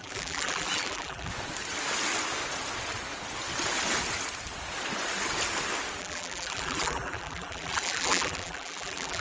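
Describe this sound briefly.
Strong wind buffeting the microphone over choppy lake water.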